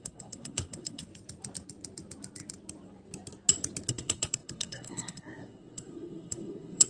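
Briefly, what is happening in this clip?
Fork beating raw eggs in a glass bowl, its tines clicking rapidly against the glass in two quick bouts.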